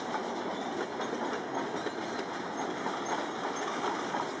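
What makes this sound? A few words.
freight train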